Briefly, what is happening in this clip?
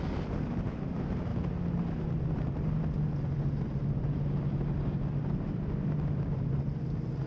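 Pure stock race car's V8 engine running hard at racing speed, heard onboard with wind rushing over the microphone. The engine note stays loud and fairly even, rising and dipping a little through the turns.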